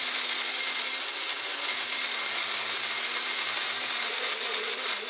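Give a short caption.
Farberware single-serve blender motor running under load, blending ice cream, peanut butter and milk into a milkshake.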